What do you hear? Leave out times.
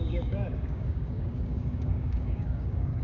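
Outdoor beachfront ambience.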